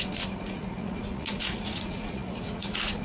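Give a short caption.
Tarot cards being shuffled and handled by hand.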